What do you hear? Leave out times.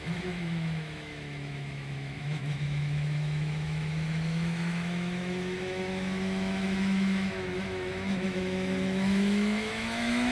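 Onboard sound of a Radical SR1 race car's motorcycle-derived four-cylinder engine at high revs.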